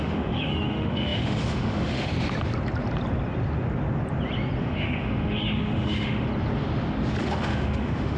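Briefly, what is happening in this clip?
Kayak paddle strokes.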